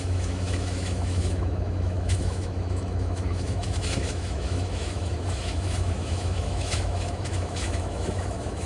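Steady low rumble of distant motor traffic, with faint scattered rustles of dry leaves as a dog noses through leaf litter.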